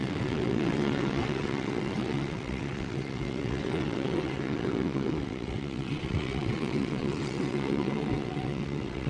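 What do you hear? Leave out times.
A departing passenger train passing close by.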